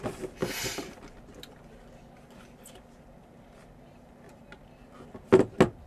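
Hands pulling the lid off a white cardboard box near the start, a brief rustle and scrape, along with short vocal sounds. Then quiet room tone, and two short vocal sounds near the end.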